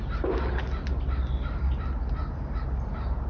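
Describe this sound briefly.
Birds calling in the open.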